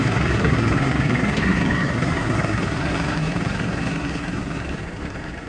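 Outboard motor of a small oyster dory running steadily under way, fading out gradually over the second half.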